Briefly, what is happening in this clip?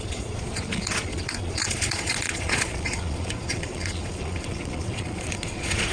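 European hedgehog eating dry pellet food from a bowl: faint, irregular crunches and clicks as it chews, with short snuffling sniffs now and then.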